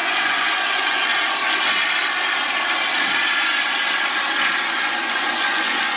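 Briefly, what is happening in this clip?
Steam train running, a loud, steady rushing noise that holds without letting up.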